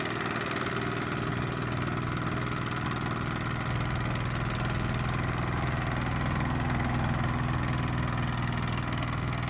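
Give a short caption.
Single-cylinder diesel engine of a two-wheel walking tractor running steadily under load as it hauls a loaded trailer through mud.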